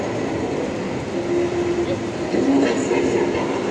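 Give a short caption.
Steady background hubbub of a large indoor shopping mall.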